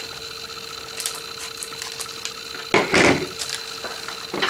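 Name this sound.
scissors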